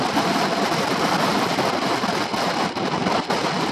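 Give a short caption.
Wind rushing over the camera microphone while riding, with the Honda PCX 125's single-cylinder four-stroke engine running steadily underneath.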